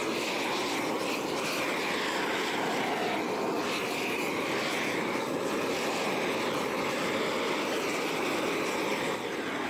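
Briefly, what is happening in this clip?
Gas torch burning steadily as it heats torch-on bitumen membrane.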